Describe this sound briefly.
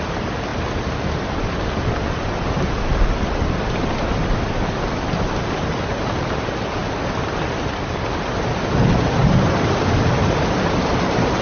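Steady rain falling.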